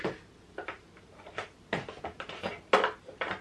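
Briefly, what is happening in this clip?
Cardboard boxes and plastic packaging being handled and put together: about a dozen irregular sharp taps, clicks and knocks.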